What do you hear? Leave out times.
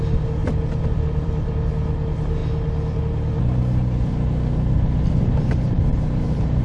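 Sewer jetter's engine and pump running steadily with an even drone.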